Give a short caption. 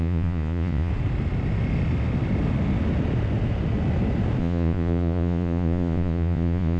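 Steady, loud wind rumble buffeting the microphone of a camera travelling at speed down a mountain road, with a faint high whine that comes and goes.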